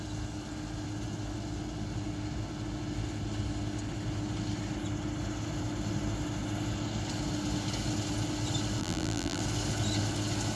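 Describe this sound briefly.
New Holland TC5050 combine harvester's engine running steadily, growing gradually louder.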